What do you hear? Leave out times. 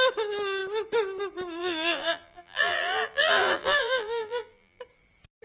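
A woman's hysterical vocal outburst: a long wail that falls in pitch, broken into quick laugh-like pulses.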